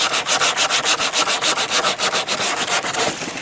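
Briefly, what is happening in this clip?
Sandpaper rubbed by hand in quick, even back-and-forth strokes over the Hypalon fabric of an inflatable boat tube, scuffing the surface so the glue will bond.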